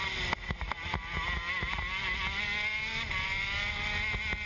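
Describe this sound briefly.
TM K9c 125cc two-stroke shifter kart engine at racing speed, revving up and down through the gears, its pitch climbing on the straights and dropping away for the corners, again and again.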